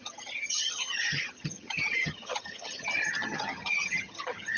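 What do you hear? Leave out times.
Scattered light clicks and taps of pliers and a steel saw-blade piece being handled and worked by hand.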